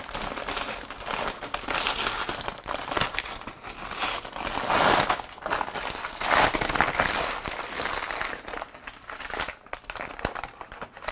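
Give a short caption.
Brown paper wrapping crinkling and tearing as it is pulled off a cardboard box.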